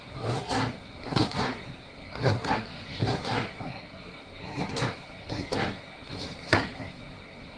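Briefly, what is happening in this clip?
Knife chopping asparagus stalks into small rounds on a wooden cutting board.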